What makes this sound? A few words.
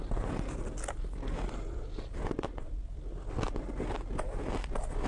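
ice chewing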